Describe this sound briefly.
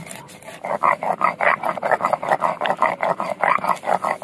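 A stone roller grinding black mustard seeds, ginger and green chillies on a flat grinding stone (shil-nora), pushed back and forth in quick rhythmic strokes with a gritty crunch.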